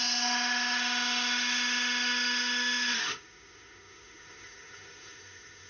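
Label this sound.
welding arc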